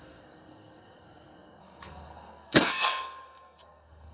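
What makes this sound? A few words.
gunshot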